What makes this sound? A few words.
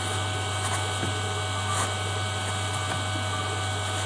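mains hum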